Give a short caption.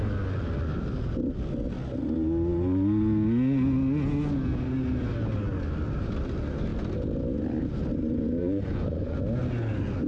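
KTM EXC 125 two-stroke enduro bike, heard from on board, its engine revving up and dropping back again and again as the rider accelerates, shifts and backs off.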